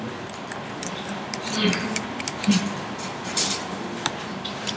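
Typing on a computer keyboard: a quick, irregular run of light key clicks as a password is entered.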